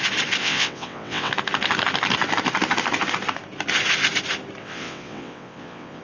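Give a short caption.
Plastic seasoning packets crinkling and rustling as they are tipped and shaken out over a pot.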